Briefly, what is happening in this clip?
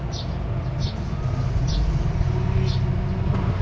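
Diesel engines of a mini bulldozer and dump trucks running steadily.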